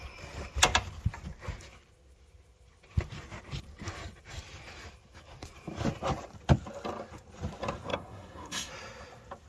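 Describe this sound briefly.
Hands working in a car boot: the felt carpet lining rustles and scrapes as it is held back, with irregular sharp clicks and knocks from plastic wiring-harness plugs being pushed back onto the park assist module.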